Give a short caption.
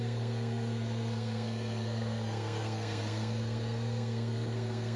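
ERF E10 tipper's Cummins straight-six diesel, straight-piped with no silencer, pulling steadily under load up a steep hill, heard from inside the cab.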